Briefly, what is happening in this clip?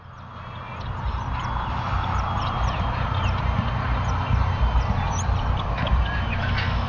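Blue Bird bus engine idling steadily.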